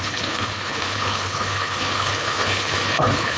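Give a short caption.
Finely chopped onion and habanero pepper sizzling in hot olive oil in a saucepan.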